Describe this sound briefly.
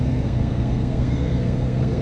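Engine of a tracked sidewalk tractor running steadily under load while its front-mounted snowblower throws snow, with a steady hum.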